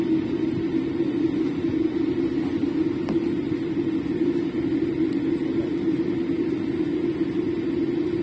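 Steady low cabin drone inside a Boeing 787-8 airliner as it taxis after landing.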